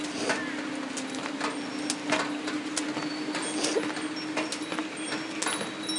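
Experimental film soundscape: a steady low drone holding one pitch, overlaid with scattered sharp clicks and knocks and a few brief, thin high tones.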